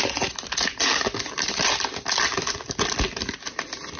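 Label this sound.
plastic wrapper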